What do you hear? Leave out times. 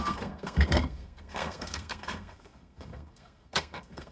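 Rummaging through a drawer of makeup: plastic packaging rustling and light clicks.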